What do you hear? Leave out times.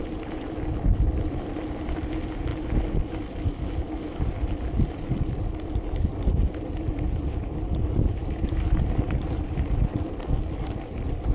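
Mountain bike coasting downhill on a dirt and gravel track, heard from an on-board camera: tyres crunching over the loose surface and the bike rattling over bumps with frequent short knocks, over a steady hum.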